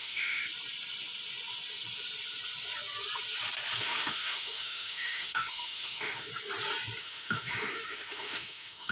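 Meat, onions and tomatoes sizzling and bubbling in ghee in a metal pot, with a steady hiss and a metal spatula scraping and clinking against the pot now and then.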